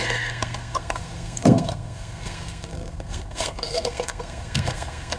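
Small handling sounds of paper plates and plastic cups on a party table: a soft rustle, then one sharp knock about a second in, then a few light clicks, over a steady low hum.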